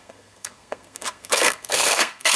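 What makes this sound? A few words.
impact driver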